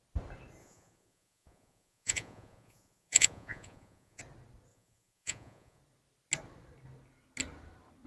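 Evenly spaced sharp clicks, about one a second, each ending in a short fade, with near silence between them.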